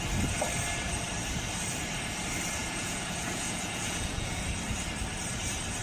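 Truck-mounted knuckle-boom crane's engine running steadily, a constant mechanical drone.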